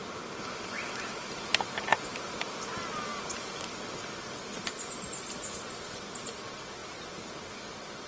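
Outdoor ambience with insects buzzing over a steady hiss, a few short high bird chirps, and two sharp snaps about one and a half seconds in, followed by a run of quick high ticks a few seconds later.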